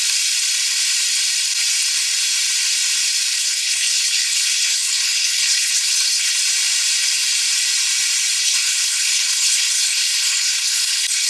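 A steady, even hiss with no hammer blows or other distinct strikes.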